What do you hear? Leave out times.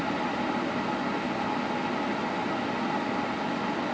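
A 110-volt electric space heater running, giving a steady hum and whir with a few faint held tones in it.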